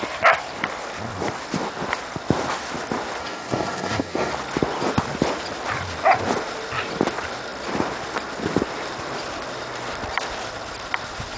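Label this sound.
dog, horse hooves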